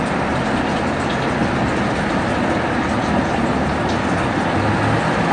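Steady background traffic noise. Near the end a vehicle horn starts sounding, a loud held tone.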